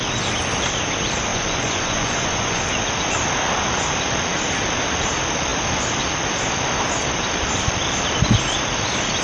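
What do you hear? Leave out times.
Crickets chirring steadily, with a rapid regular pulsing on top, over an even background hiss.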